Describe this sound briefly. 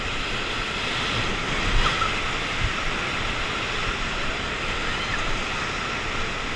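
Whitewater rapids rushing and churning steadily around an inflatable river raft as it runs the rapid.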